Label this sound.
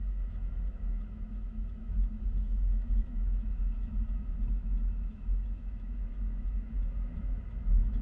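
car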